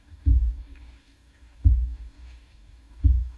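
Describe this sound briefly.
Canoe-style paddling.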